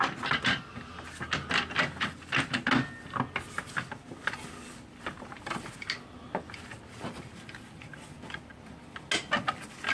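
Irregular clicks and knocks of hard plastic as the two halves of a Makita DSS610 cordless circular saw's housing are worked and pressed together by hand, the cover reluctant to seat over the controller wires.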